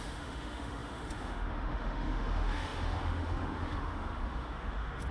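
Riding noise on a moving gravel bike: a steady low rumble of wind and road noise with an even hiss, swelling slightly around the middle.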